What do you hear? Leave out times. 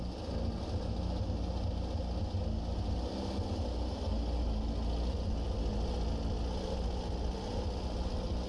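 Freshly rebuilt 2180cc Volkswagen air-cooled flat-four aircraft engine running steadily on a test stand during its warm-up run, at an even speed without revving.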